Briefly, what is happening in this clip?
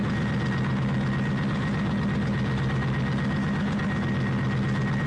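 PzH 2000 self-propelled howitzer's diesel engine idling steadily, with a thin high whine over the hum.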